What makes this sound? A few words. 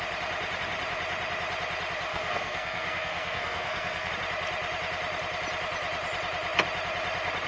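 motorcycle engine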